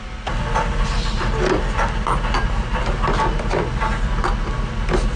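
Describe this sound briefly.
Eggs being taken from a cardboard box and set into a ceramic bowl: light clicks and knocks of shell against ceramic, with cardboard rustling, over a steady low hum.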